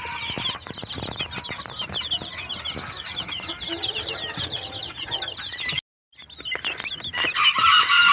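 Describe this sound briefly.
A crowd of young chicks peeping, a dense chorus of short, high, falling peeps overlapping without a break.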